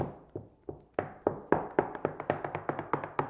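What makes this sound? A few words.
cake pan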